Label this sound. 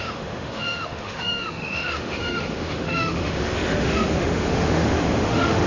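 surf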